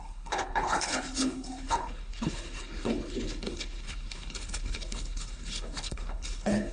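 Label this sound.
aerosol spray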